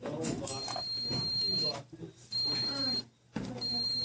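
A sharp click as a pushbutton on a relay control board is pressed, then a high-pitched buzzer beeping on and off: a longer first beep, then shorter beeps about every 1.3 seconds as the relay circuit cycles it.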